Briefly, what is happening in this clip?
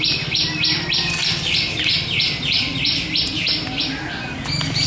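Green chillies being sliced on a boti, the fixed upright blade, with scattered sharp crisp snaps as each piece is cut.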